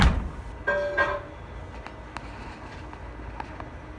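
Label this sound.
knocks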